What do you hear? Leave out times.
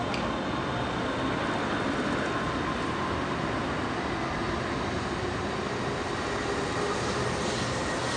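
N700S Shinkansen train pulling away and accelerating. Its traction motor whine rises slowly and steadily in pitch over a steady rumble of wheels and rushing air.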